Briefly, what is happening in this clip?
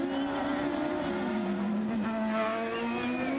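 A pack of 1600-class autocross buggies racing on a dirt track, their engines holding a steady high-revving drone.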